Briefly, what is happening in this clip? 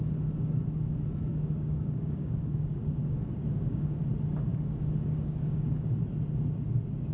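Steady cabin noise inside an Airbus A330 on approach: engine drone and airflow rumble from over the wing.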